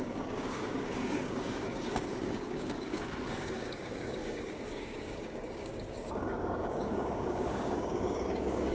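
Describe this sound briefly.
HG P802 8x8 RC truck's 550 brushed electric motor and gear drive running as it crawls over rocks and dirt.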